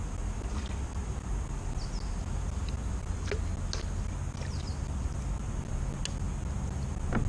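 A few sharp, isolated clicks from a fishing rod and reel being handled on a kayak, over a steady low rumble. The clicks come about three and a half seconds in, again a couple of seconds later, and twice close together near the end as the rod is raised to cast.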